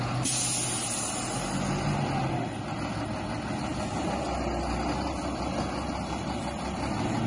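A heavy bus's engine running steadily as it crawls over a rutted dirt road, with a short, sharp hiss of air about half a second in.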